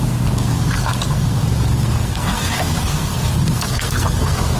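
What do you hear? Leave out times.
A hooked roach splashing lightly at the river's surface and a landing net dipping into the water as the fish is netted, with scattered light clicks and taps of the pole and tackle being handled over a low steady hum.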